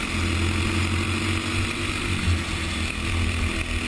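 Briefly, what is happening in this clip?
Racing go-kart engine running hard at speed, heard from on board, its pitch fairly steady with small rises and dips. Wind rushes over the microphone throughout.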